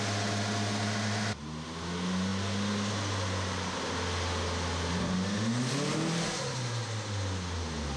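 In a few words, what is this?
car engine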